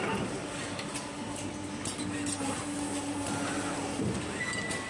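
Automated machine line for moulding artificial Christmas-tree branches running, with scattered clicks and a knock about four seconds in. A low hum is held through the middle, and a short high tone comes near the end.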